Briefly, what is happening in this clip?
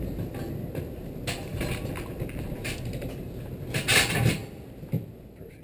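A two-wheel hand truck carrying a large box rolling up a folding aluminium ramp: a continuous rumbling rattle of the wheels over the metal slats.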